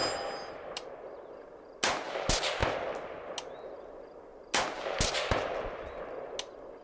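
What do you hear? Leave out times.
Bear Creek Arsenal AR-15 rifle fired from the bench in quick pairs.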